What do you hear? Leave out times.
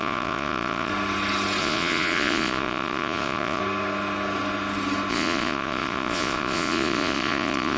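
Wood lathe running with a steady hum while a gouge hollows the inside of a spinning linden blank, the cut coming and going in repeated scraping passes.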